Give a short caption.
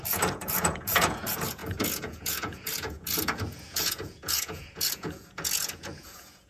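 Ratchet wrench clicking in quick, uneven runs while it tightens the nuts that hold a steering column drop bracket to the dash.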